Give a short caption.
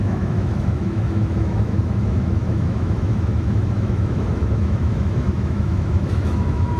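Steady low rumble of a DART Kinki Sharyo light rail vehicle running on the track, heard from inside the passenger car.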